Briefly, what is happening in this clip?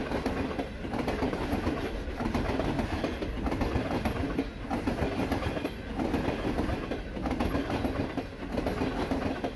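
GE-built GEU-40 diesel-electric locomotive passing close at speed.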